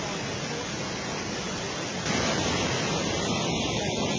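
Floodwater rushing through a swollen wadi, a steady wash of noise mixed with wind buffeting the microphone, stepping up in level about halfway through.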